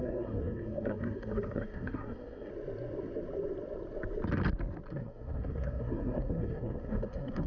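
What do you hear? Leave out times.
Waterfall water churning into a plunge pool, heard underwater: a muffled, steady low rumble with scattered clicks and knocks.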